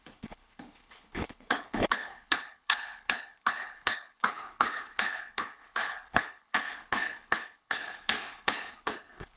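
Small hatchet chopping into the edge of an upright oak board, roughing out an axe handle blank. A few light taps, then steady strikes about two or three a second, each with a brief ring.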